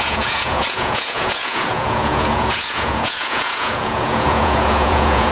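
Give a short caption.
Cordless drill whirring in several short bursts at the front of a bare big-block Chevy engine block, over a steady background hum.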